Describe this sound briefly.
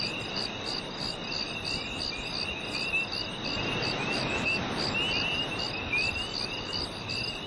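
Crickets chirping in a dense summer-night chorus: a steady high trill with an evenly pulsing chirp on top and scattered lower chirps.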